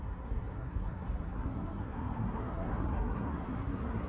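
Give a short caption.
Street traffic with a double-decker bus passing close.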